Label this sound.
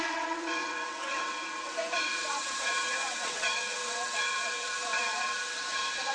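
steam whistle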